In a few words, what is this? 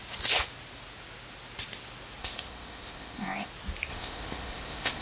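perfume spray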